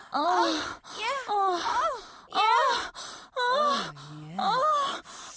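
A voice retching and vomiting: about six gagging heaves, each a short groan that bends in pitch, roughly one a second.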